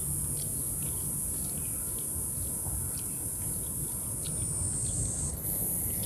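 Cicadas shrilling in a steady, high-pitched chorus. The pitch dips briefly and then jumps back up about five and a half seconds in.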